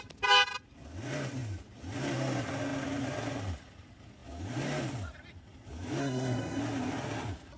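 Ford Endeavour 3.2 five-cylinder diesel revving up and dropping back four times in a row as the SUV, stuck deep in mud, strains to pull itself out.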